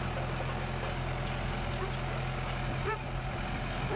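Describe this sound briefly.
Valtra farm tractor's diesel engine running steadily under load as it pulls a trailed cultivator through the soil. A broad rushing noise runs along with the engine, and the engine's pitch shifts a few times as it passes by.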